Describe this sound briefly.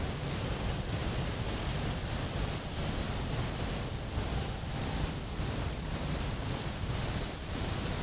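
A cricket singing steadily, a high-pitched chirp repeated evenly over and over without a break.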